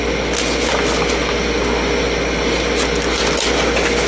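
Handling noise from a vinyl record in a black paper sleeve: light rustling of the sleeve and a few short clicks, the sharpest a little past halfway, over a faint steady hum.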